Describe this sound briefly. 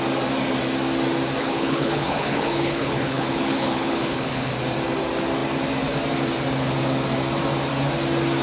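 Upright vacuum cleaner running steadily as it is pushed back and forth across carpet, its motor hum holding an even pitch.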